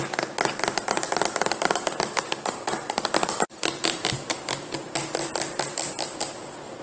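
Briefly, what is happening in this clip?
Rapid, dense finger tapping on plastic bottles.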